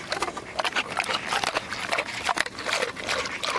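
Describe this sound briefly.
A boar hog chewing ice from its water trough: a steady run of rapid crunches, with some water sloshing.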